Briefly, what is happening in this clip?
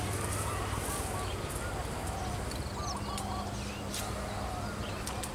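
Birds calling in the background: a run of short, repeated calls, over a steady low rumble.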